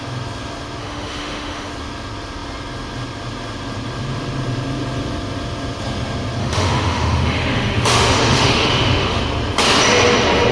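A steady low hum, then from about halfway repeated bursts of noise with thuds, typical of play on an indoor badminton court.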